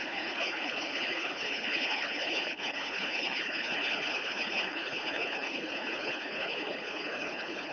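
Sea surf washing over shore rocks, played back as a recording through a phone's small speaker: a steady rushing hiss.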